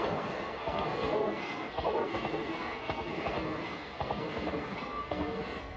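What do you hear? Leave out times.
Passenger train coming up the track and passing close by, its wheels clattering in a steady rhythm over the rail joints.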